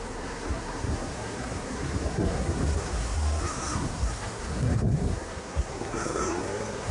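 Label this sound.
bird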